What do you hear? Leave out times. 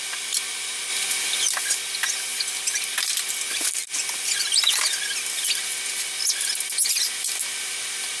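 Scattered light clicks, taps and rustles of hands handling cut lengths of NeoPixel LED strip and setting them down on the letter panels, over a faint steady hum.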